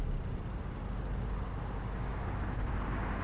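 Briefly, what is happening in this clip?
Car driving along a street: steady low rumble of tyres and wind.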